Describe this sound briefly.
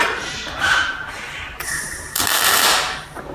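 EWM Picomig 180 Puls inverter MIG welder arcing in pulse mode.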